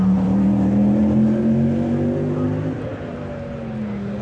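Historic rally car's engine pulling hard, its pitch rising steadily for nearly three seconds. About three seconds in, the pitch and loudness drop and the engine runs on lower.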